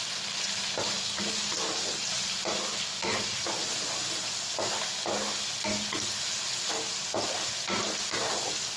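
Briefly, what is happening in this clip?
Minced garlic and chopped red onion sizzling in hot oil in a wok, with a wooden spatula stirring and knocking against the pan many times at an irregular pace.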